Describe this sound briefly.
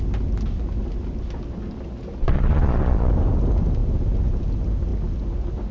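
Explosions: the rumbling tail of one blast fades out.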